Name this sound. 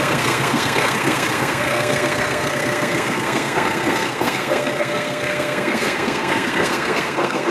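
passenger train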